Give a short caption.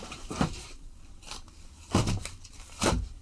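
Plastic packaging of fishing tackle being handled: rustling and crinkling.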